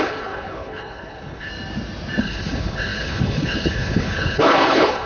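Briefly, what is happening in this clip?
Norfolk Southern freight locomotive sounding its air horn in a series of long blasts of several steady tones, about five in all, with shorter gaps between them.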